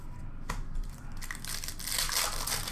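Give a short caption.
Trading-card pack wrappers being torn open and crinkled.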